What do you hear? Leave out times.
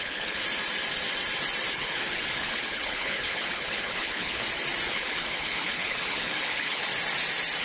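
Band sawmill running steadily as it saws a mahogany log into boards, an even, unchanging whir of motor and blade.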